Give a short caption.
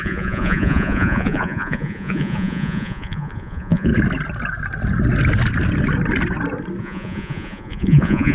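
Scuba breathing through a regulator, heard underwater.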